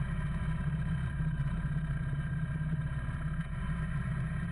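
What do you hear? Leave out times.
Motorcycle engine running steadily at cruising speed, heard on board the bike as a loud, even low drone.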